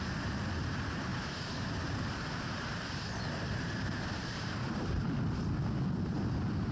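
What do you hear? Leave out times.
Freefall wind rushing loud and steady over a skydiver's helmet-mounted camera microphone.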